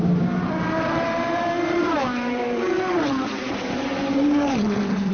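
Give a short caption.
Racing car engines at full throttle passing on a circuit, among them the Chrysler Viper GTS-R's 8.0-litre V10. Several engine notes climb and break with gear changes.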